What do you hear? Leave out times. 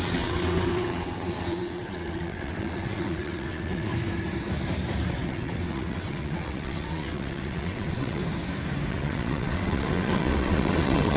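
Freight train cars rolling past at close range: a steady rumble of steel wheels on the rails with clickety-clack over the joints.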